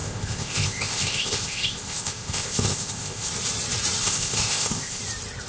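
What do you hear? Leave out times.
Small birds chirping in two short bursts of quick high chirps.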